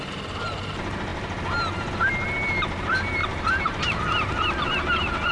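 Gulls calling. A few separate calls and one drawn-out note start about two seconds in, then speed up into a rapid run of about four calls a second, over low, steady background noise.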